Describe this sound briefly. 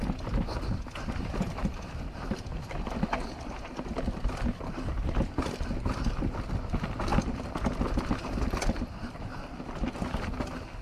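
Mountain bike ridden fast over a rough trail: continuous rattling and clattering of the bike and tyres over bumps, with many irregular knocks and a steady low rumble.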